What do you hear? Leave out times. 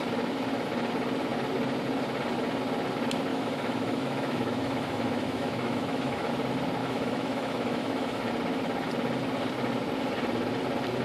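A steady, unchanging machine hum, with a few brief sharp clicks scattered through it.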